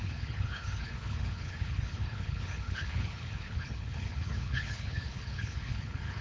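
Double-stack container freight train rolling past at a distance: a steady low rumble, with brief faint high chirps every second or two.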